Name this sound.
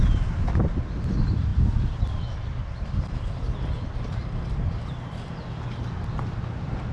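outdoor ambience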